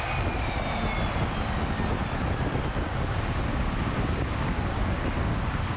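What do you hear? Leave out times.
Flexible-shaft rotary tool whining steadily while its burr grinds cork in short scratchy passes.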